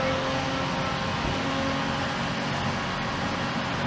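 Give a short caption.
Hyundai Robex 220LC-9A tracked excavator's diesel engine running steadily, its pitch shifting a little now and then.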